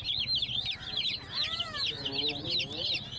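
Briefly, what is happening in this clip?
A flock of young chicken chicks peeping nonstop: rapid, overlapping, short high-pitched peeps that fall in pitch.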